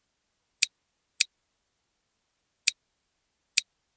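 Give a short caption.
Computer mouse clicking.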